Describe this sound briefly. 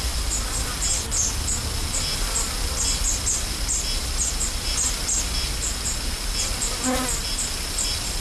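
Insects stridulating.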